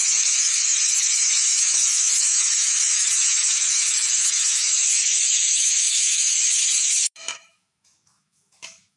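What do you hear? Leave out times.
Burger patties sizzling steadily on a flat griddle, with scattered sharp clicks and scrapes of a metal spatula turning them.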